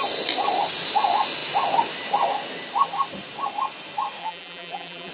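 An animal giving a series of about a dozen short hooting calls, two to three a second, which thin out and stop near the end.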